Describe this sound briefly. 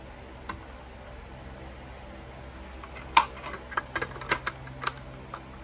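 Hard plastic clicks and taps as a CD is handled and fitted into a wall-mounted CD player and its clear front cover is worked.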